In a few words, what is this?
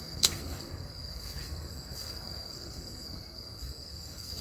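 insect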